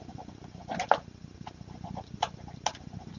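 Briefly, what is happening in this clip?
Graphics-tablet pen tip tapping and scratching on the tablet's writing surface during handwriting.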